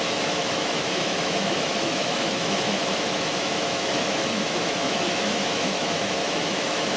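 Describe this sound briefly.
A steady, even rushing noise of air being moved, like a fan or blower motor running, with a faint hum of a few steady tones underneath.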